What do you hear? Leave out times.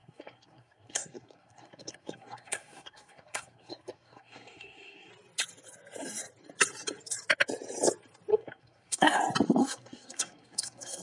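Close eating sounds: chewing mouthfuls of boiled egg, with a metal spoon clicking and scraping against the bowl in irregular short clinks.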